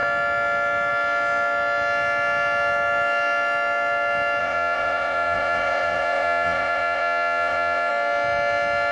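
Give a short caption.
Federal Signal 3T22 three-tone outdoor warning siren finishing its wind-up.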